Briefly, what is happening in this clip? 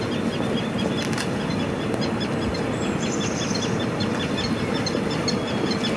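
Birds chirping over a steady background hum, with scattered sharp clicks.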